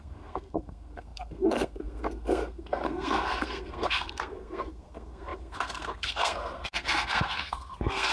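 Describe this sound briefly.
Close-miked crunching and chewing of soft, fluffy cotton ice, with a metal spoon scooping and scraping in the bowl.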